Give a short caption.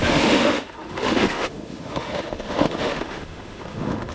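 Snowboard sliding over snow, its edge scraping in repeated surges as it turns, with wind rumbling on the microphone.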